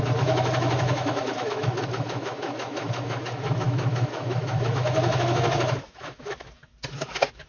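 Electric domestic sewing machine stitching through cork leather: a steady motor hum with a rapid, even run of needle strokes that stops suddenly about five and a half seconds in. A few light clicks follow near the end.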